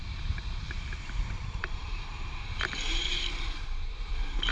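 Downhill longboard at speed: wind buffeting the microphone and urethane wheels rolling on asphalt, with brief higher-pitched wheel squeals about three seconds in and again near the end as the board is pushed through a corner.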